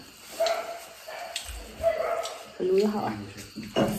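A dog whining and yelping in several short, high calls, with faint clicks of eating between them.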